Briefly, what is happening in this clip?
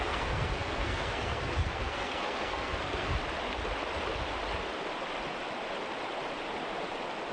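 Small upland stream running over stones: a steady babbling rush of water.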